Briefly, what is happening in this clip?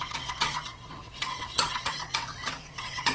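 Metal wire whisk stirring chocolate into a hot pastry-cream mixture in a stainless steel saucepan: the wires scrape and clink rapidly against the pan.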